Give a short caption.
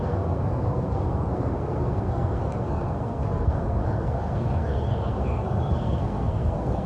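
Birds chirping over and over in short, quick downward notes, above a steady low outdoor background noise.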